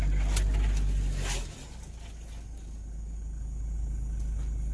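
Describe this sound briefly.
Off-road 4x4 vehicle driving up a rough mountain trail, its engine rumbling under load.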